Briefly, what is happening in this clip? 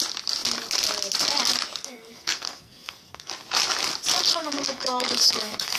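The crinkly packaging of a 25-piece pack of toy army soldiers being torn open and handled by hand, in repeated bursts of crackling crinkles. A child's voice makes sounds without clear words in between.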